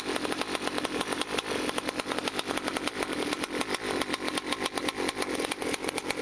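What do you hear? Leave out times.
Goped GSR60 two-stroke engine with a tuned expansion pipe running steadily at an even speed, a rapid stream of firing pulses. It is the engine's first run on the completed scooter.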